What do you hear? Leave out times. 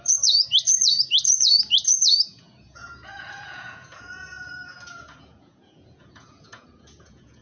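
Cinereous tit singing.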